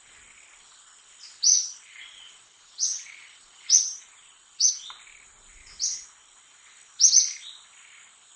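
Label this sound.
bird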